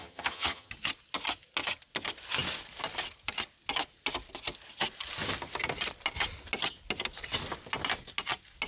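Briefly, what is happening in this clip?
Heavy knife splitting and scraping green bamboo into strips: a fast, dense run of sharp cracking and scraping strokes.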